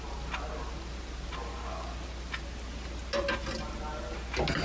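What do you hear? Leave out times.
Gas hob's igniter clicking a few times and the burner lighting under a saucepan.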